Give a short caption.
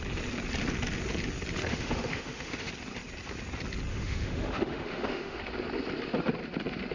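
Nukeproof Megawatt electric mountain bike descending a dirt forest trail at speed: tyres rumbling over dirt, rocks and roots, the bike knocking and clattering on the bumps, with wind buffeting the microphone.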